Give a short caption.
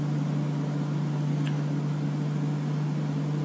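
Steady low machine hum with an even hiss over it, unchanging throughout.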